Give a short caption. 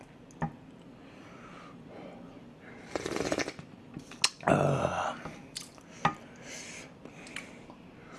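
A person sipping and slurping hot pork soup broth (dwaeji gukbap).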